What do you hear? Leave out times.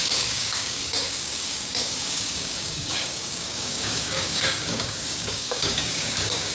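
Vegetables sizzling as they stir-fry in a stainless-steel wok, with a steady hiss of frying. A spatula stirs them throughout, knocking and scraping against the wok in frequent irregular sharp clicks that are the loudest sounds.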